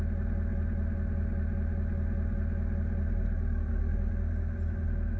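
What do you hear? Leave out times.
An engine running steadily.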